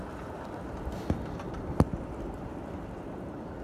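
Steady background noise of a city street at night, with two sharp clicks a little over a second in, the second one louder.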